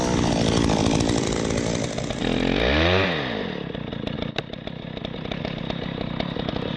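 Top-handle chainsaw running, revved up and back down once about two and a half seconds in, then running steadily.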